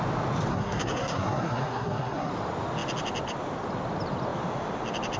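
Short trilled animal chirps repeating every two seconds or so, over a steady low hiss of outdoor ambience.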